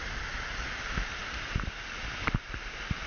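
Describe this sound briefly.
Steady rush of river water running over rapids, with low thumps of wind buffeting the microphone.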